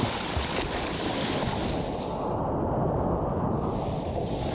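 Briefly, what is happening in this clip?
Sea water rushing and splashing around a surfboard and a GoPro held close to the water, with wind buffeting the microphone.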